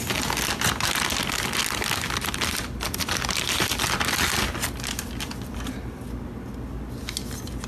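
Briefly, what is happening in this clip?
Thin clear plastic toy bag crinkling and rustling as hands open it and pull the toy out.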